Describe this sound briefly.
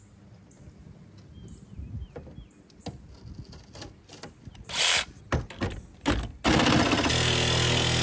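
Cordless jigsaw cutting through the Sprinter van's sheet-steel roof in loud bursts with short pauses between them.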